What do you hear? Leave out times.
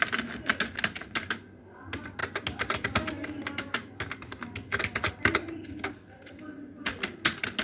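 Typing on a computer keyboard: bursts of rapid keystrokes with short pauses between them.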